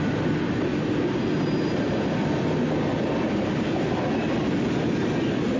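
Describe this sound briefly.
A freight train's cars rolling past close by: a loud, steady rumble of steel wheels on rail as covered hoppers, boxcars and gondolas go by.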